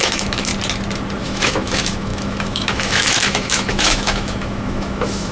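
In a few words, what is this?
packaging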